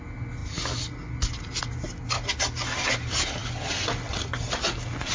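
Plastic connector sleeve being pushed by hand into a BMW X5 E70's automatic transmission housing: scattered small clicks and rubbing of plastic against the case, over a steady low hum.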